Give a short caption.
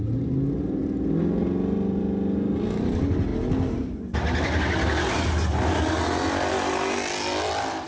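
Twin-turbocharged 5.0 V8 of a 2019 Ford Mustang GT running hard on a drag strip.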